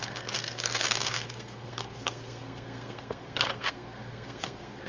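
Clear plastic packaging sleeve crinkling as it is pulled off a paper magnetic bookmark for about the first second and a half. A few soft clicks and taps follow as the card pieces are handled.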